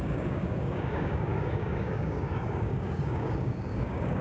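Military jets flying past overhead in formation, their engines making a steady low rumble.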